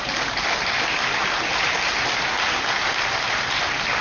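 Audience applauding, heard faintly and steadily through the podium microphone.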